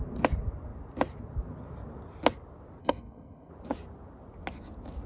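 Kitchen knife cutting raw chicken on a wooden cutting board, the blade knocking the board with sharp taps at uneven intervals, about one a second.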